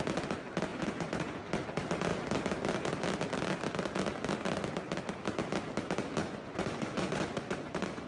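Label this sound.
fireworks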